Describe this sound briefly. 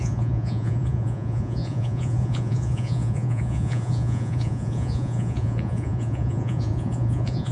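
A cat eating wet food from a ceramic bowl: many small, irregular wet licking and chewing clicks over a steady low hum.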